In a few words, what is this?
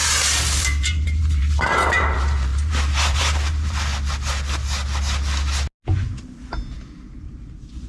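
compressed air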